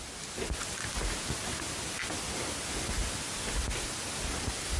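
Handling noise: scattered light clicks and knocks at irregular times over a steady background hiss.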